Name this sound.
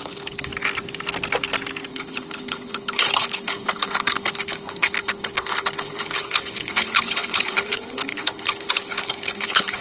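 motorcycle suspension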